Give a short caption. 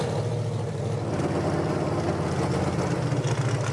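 Engine of a big lifted mud truck running at low speed as it drives, heard from aboard the truck.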